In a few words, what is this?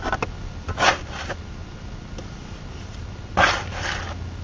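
trowel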